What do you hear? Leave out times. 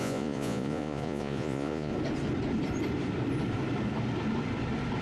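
Railway carriages running at speed, heard from on board: a steady rumble with the wheels clattering rapidly over the rail joints.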